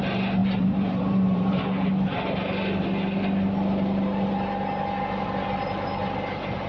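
MACREAT LDBX2116 drum wood chipper running loudly and steadily. A strong low hum stops about two seconds in, and the machine carries on a little quieter.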